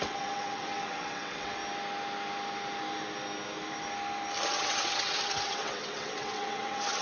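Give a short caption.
Vacuum cleaner running with a steady high whine as its floor head is pushed over carpet, with several stretches of louder crunchy, hissing rattle as it sucks up glitter and crumbly debris.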